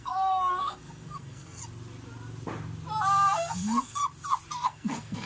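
A dog whining: two drawn-out high whines, the first about half a second in and the second partway through, followed by a run of short whimpers.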